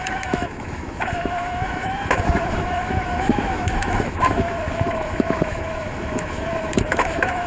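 Shimano Steps E8000 mid-drive motor on an electric mountain bike whining steadily under load on a climb, cutting out briefly about a second in. Scattered sharp clicks and knocks sound over it.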